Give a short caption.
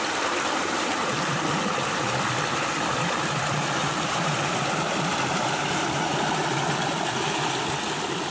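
Stream water rushing over rocks, a steady rush that steps abruptly in level.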